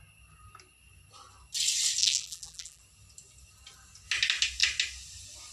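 Mustard seeds dropped into hot oil, sizzling and crackling as they splutter. A loud burst of sizzle comes about one and a half seconds in and fades within a second, and a second crackling burst follows about four seconds in.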